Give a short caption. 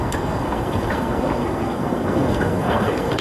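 Steady wash of river water around a small metal boat.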